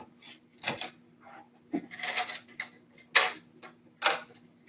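Several light, irregular clicks and taps from hands handling plastic-bodied RC trucks, over a faint steady hum.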